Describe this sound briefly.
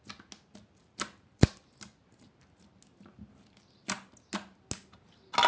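Glossy slime with foam beads being pressed, poked and folded by hand: irregular sticky clicks and squelches.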